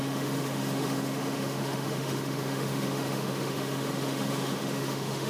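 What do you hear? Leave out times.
Helicopter engine and rotor running steadily, heard from inside the cabin as it moves down the runway and lifts off: a loud, even drone with a strong low hum.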